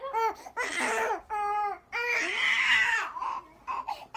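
A baby crying in several bouts of high-pitched wails, with short breaks between them.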